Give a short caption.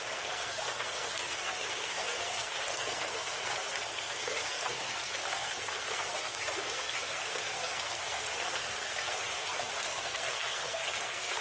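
Steady running water of a stream, an even rushing and trickling sound without breaks.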